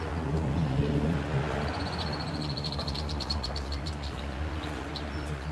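A rapid high-pitched trill of short, evenly spaced pulses from a small calling animal, starting about two seconds in and lasting a couple of seconds, over a steady low rumble with scattered faint clicks.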